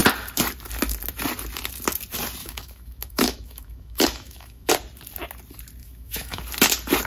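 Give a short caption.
Hands kneading, stretching and poking a thick, inflated clay snow-butter slime: irregular sticky clicks and crackles, with pops from trapped air pockets.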